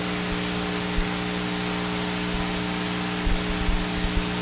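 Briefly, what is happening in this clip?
Steady electrical mains hum, a buzz of several even tones over a faint hiss.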